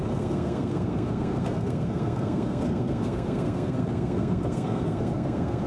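Airbus A330-200 jet engines and airflow heard inside the passenger cabin during the climb after take-off: a steady, even noise, mostly low in pitch, with a faint thin tone above it.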